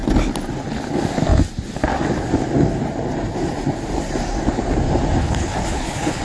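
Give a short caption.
Snow tube sliding down a packed-snow run.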